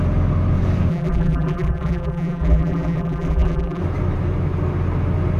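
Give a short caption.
Scania N320UB city bus's five-cylinder diesel engine running as the bus drives, heard from inside the passenger cabin, its note shifting several times, with a few short rattles of the body.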